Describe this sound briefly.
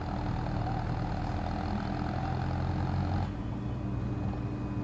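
Mahindra tractor's diesel engine running under load as it pulls two loaded sugar cane trailers through deep mud: a steady engine drone whose pitch shifts a little.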